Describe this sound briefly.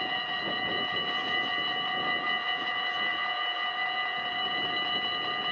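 NS Bombardier SLT electric multiple unit crossing a steel swing bridge.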